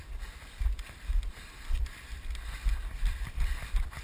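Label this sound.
footsteps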